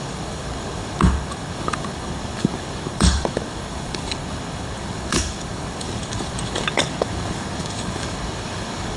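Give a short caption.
Knife being batoned through short sticks on a tree stump to split kindling.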